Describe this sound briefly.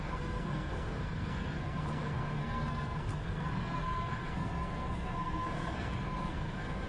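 Busy city street at night: a steady low rumble of road traffic with passers-by talking, and a faint steady high tone over it.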